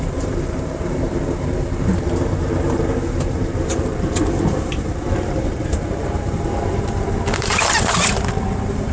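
A boat engine running with a steady low hum. About seven seconds in, a loud rush of noise lasts under a second.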